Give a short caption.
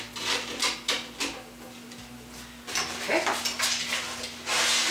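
An X-Acto knife scraping and clicking as it cuts contact paper along the inside edge of a wooden shelf.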